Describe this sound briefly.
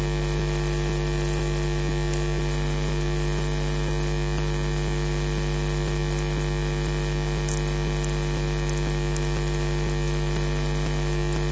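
Loud, steady electrical mains hum: a buzz with many overtones over a hiss, with scattered faint static crackles, picked up on the nest camera's audio line. No bird call is heard.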